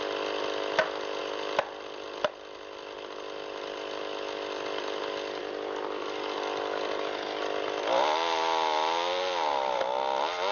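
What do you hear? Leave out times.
Two-stroke chainsaw running steadily.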